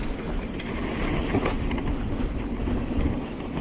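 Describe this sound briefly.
Mountain bike riding a rough, sandy trail: steady tyre rumble and wind on the microphone, with scattered knocks and rattles from the bike.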